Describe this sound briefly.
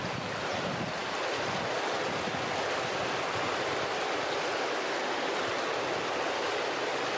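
River water rushing and rippling steadily around half-submerged branches in the shallows at the bank.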